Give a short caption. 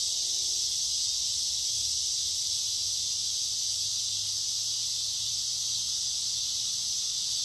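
Loud chorus of summer insects, one steady high-pitched buzz that does not change, with a low rumble underneath.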